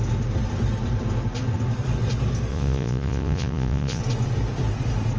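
540-cubic-inch big-block V8 of a 1970 Jaguar XJ6 running at idle as the car rolls slowly by, a steady, choppy rumble.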